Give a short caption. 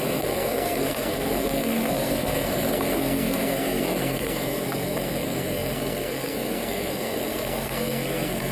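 A steady low mechanical hum.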